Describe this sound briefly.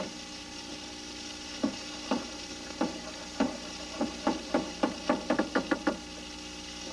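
Wooden spoon stirring and knocking against stainless steel frying pans of vegetables and shrimp.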